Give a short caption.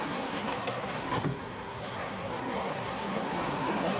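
Automatic carton packer and its conveyor line running with a steady mechanical din.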